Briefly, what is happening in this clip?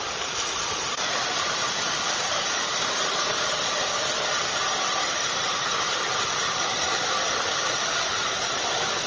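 Large horizontal band sawmill running and cutting lengthwise through a squared timber: a steady, even saw-and-motor noise with no breaks or pauses.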